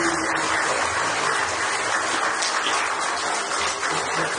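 Congregation applauding, a steady patter of many hands clapping.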